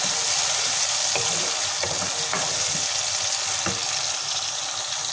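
Sliced onions and ginger-garlic paste sizzling in hot oil in an aluminium pot as a wooden spoon stirs them, with a few light knocks of the spoon against the pot. The paste is being fried after the onions have browned.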